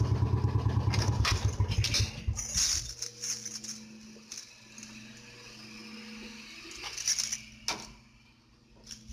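Small engine of a utility vehicle idling with a fast, even low putter, then switched off about two and a half seconds in. A faint steady hum and a few knocks follow.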